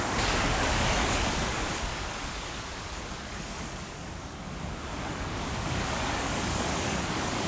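Rough sea in a storm: waves surging and breaking with wind. It swells louder about half a second in and again in the last couple of seconds.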